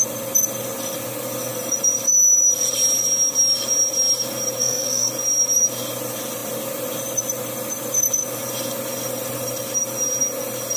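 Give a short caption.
Metal lathe running steadily while a cutting tool turns down the face of a steel motorcycle magneto housing, curling off chips.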